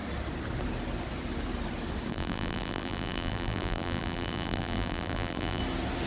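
Steady low rumble of road traffic and wind at a closed railway level crossing, with three faint, short, high beeps about a second apart in the second half.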